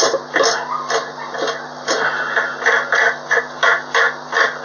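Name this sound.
fishing reel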